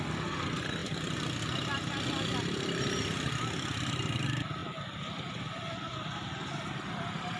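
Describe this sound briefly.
Motorcycles and cars running past at low speed, a continuous mix of small engines, with people's voices mixed in.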